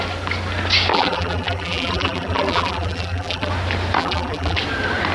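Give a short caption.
Tennis ball struck back and forth in a rally on a hard court.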